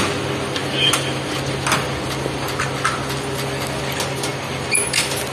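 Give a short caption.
Passenger train coaches rolling slowly past over a steady low hum, the wheels knocking over rail joints now and then.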